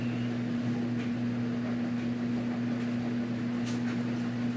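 Steady low electrical hum, with faint rustles of comics being handled about a second in and near the end.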